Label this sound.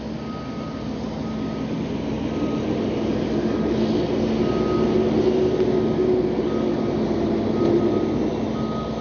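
tow truck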